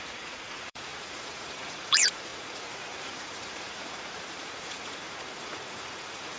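Steady rain falling on the surrounding woods and ground, a continuous even hiss that breaks off for an instant about half a second in. About one and a half seconds in, a short high chirp falls quickly in pitch above it.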